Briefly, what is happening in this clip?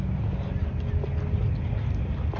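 Hoofbeats of a ridden horse on sand arena footing, over a steady low rumble.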